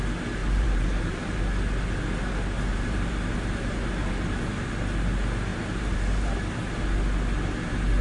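Madrid Metro Line 5 train running through a tunnel, heard from inside the carriage: a steady rumble of wheels on rail, strongest in the deep low end, swelling and easing slightly.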